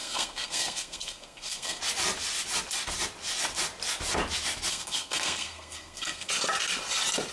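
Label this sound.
knife cutting foam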